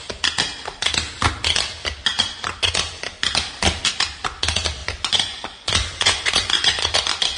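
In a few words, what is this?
clatter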